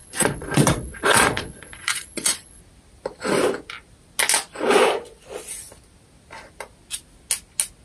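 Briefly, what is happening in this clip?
Plastic housing half of a Makita DF001G cordless drill being worked free of its wiring and electrics by hand.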